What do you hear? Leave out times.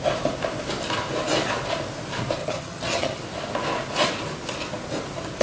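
Hands pressing rolled pieces of milk-bread dough into a metal loaf tin: soft rubbing and light taps of fingers and dough against the tin.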